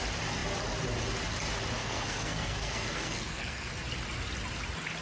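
Steady, even rushing background noise, like running water, with no distinct events; its upper range thins slightly a little past the middle.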